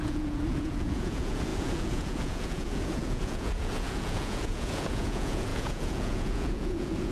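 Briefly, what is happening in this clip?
Strong wind buffeting the microphone over surf.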